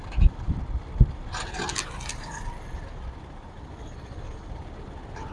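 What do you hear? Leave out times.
Motorcycle running at low speed in traffic, heard from the rider's seat as a low steady rumble mixed with road noise.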